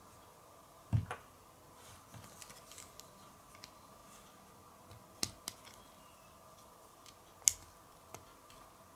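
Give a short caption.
Small plastic Lego pieces clicking and snapping as they are handled and pressed together.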